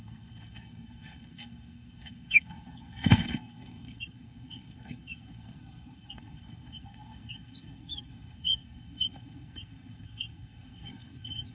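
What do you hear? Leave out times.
Bluebird nestlings begging in the nest box as a parent feeds them.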